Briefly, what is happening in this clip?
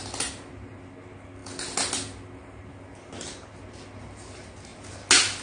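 Crisp white crackers (kerupuk) snapped into pieces by hand: a series of sharp cracks.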